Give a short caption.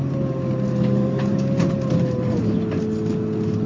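Double-decker bus heard from inside the cabin.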